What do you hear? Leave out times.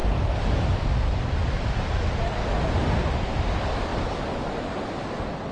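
Sea surf washing onto a beach, with wind buffeting the microphone as a low rumble.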